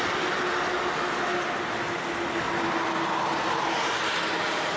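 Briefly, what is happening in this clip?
Boeing 737-800's CFM56 jet engines on final approach.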